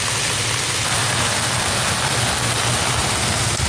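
Sliced vegetables sizzling in oil on a hot Blackstone flat-top griddle: a steady, even hiss.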